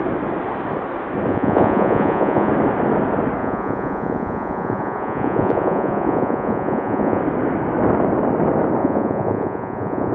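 Airbus Beluga XL's twin Rolls-Royce Trent 700 turbofans at takeoff thrust as the aircraft climbs away: a steady, deep jet rumble with no distinct tones that swells and eases slightly.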